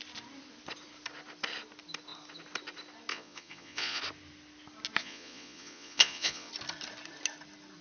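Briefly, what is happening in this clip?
Scattered small clicks, taps and scrapes of hands handling the plastic internals of an opened LCD projector around its LCD panel, over a steady hum.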